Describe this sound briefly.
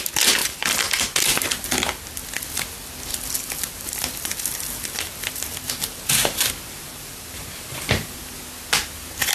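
Thin plastic wrapping crinkling and tearing as it is peeled off blocks of soft clay.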